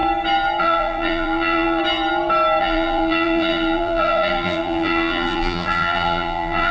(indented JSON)
{
  "title": "enscherange, train track and church bells",
  "date": "2011-08-03 16:13:00",
  "description": "At the train track as the gates close with a warning signal. A train passing by and the 12 o clock bells of the Saint Laurent church start.\nAlso present here in the background the sound of playing kids at the nearby camping areal.\nEnscherange, Zugschiene und Kirchenglocke\nBei den Schienen, als die Schranke mit einem Warnsignal schließt. Ein Zug fährt hindurch und die 12-Uhr-Glocke von der St. Laurentius-Kirche beginnt zu läuten.\nEbenfalls hier im Hintergrund das Geräusch von spielenden Kindern auf dem nahe gelegenen Campingareal.\nEnscherange, voir ferrée et cloches de l'église\nAu passage à niveau quand les barrières se ferment et que le signal retentit. Un train passe et le carillon de l’église Saint-Laurent commence à sonner 12h00.\nIci aussi dans le fond, le bruit d’enfants qui jouent sur le terrain de camping proche.\nProject - Klangraum Our - topographic field recordings, sound objects and social ambiences",
  "latitude": "50.00",
  "longitude": "5.99",
  "altitude": "305",
  "timezone": "Europe/Luxembourg"
}